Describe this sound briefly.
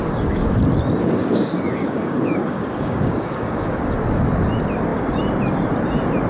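Low rumble of a distant Boeing B-52's Pratt & Whitney TF33 turbofan engines across the airfield, with small birds chirping throughout.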